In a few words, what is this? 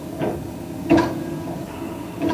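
video soundtrack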